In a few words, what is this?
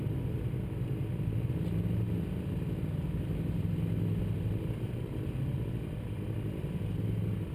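UTV engine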